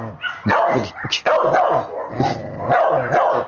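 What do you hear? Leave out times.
Dog barking aggressively in rapid runs of repeated barks, a reaction to sausage put down near it in a food-guarding test.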